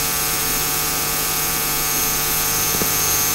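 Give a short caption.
Steady electrical hum with many even overtones, unchanging throughout, at a low level.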